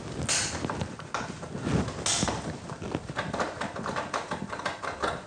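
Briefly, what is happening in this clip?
A black plastic screw cap being unscrewed from a plastic Oxuvar oxalic-acid bottle.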